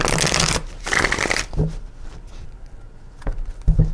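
A tarot deck being shuffled by hand, cards slapping and sliding together. There are two bursts of shuffling in the first second and a half, then a few soft taps of cards.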